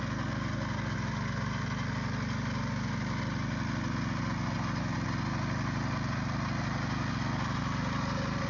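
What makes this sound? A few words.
hand tractor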